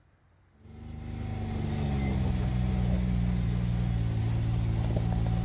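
Side-by-side utility vehicle's engine running steadily as it drives, cutting in abruptly about half a second in after a faint, quiet start.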